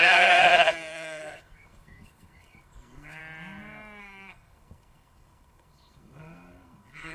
Sheep Lambs Rhos Wales 7pm April 1
Every evening on our stay at this sheep farm, the sheep and their lambs would gather by the fence near to us. It was raining heavily and there was some wind. Recorded on a H4N Pro.
field-recording, Ambiance, Countryside, ambient, spring, lambs, field